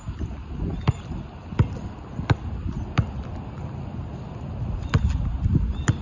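A basketball bouncing on asphalt: four sharp bounces in a steady rhythm, then a pause and two more.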